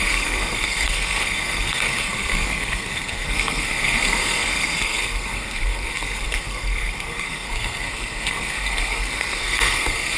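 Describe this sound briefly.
Kayak paddling heard from a helmet camera.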